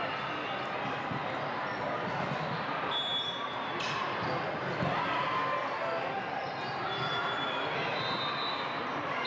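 Din of a busy multi-court volleyball hall: many indistinct voices, volleyballs bouncing on the hard floor, and a few short high squeaks.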